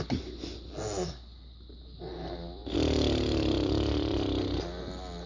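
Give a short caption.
A toddler's voice.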